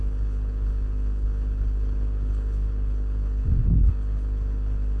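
Steady electrical mains hum with its evenly spaced overtones, fairly loud, from the recording setup. A brief low sound breaks in about four seconds in.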